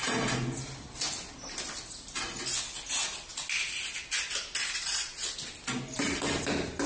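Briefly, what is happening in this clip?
Hand work on a freshly set porcelain wall tile.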